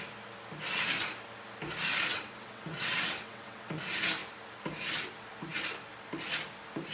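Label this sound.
paint scraper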